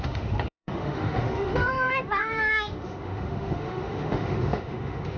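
Electric tram running along its rails, a steady low rumble of wheels and running gear heard from the open upper deck. Brief high voice calls come in about one and a half seconds in.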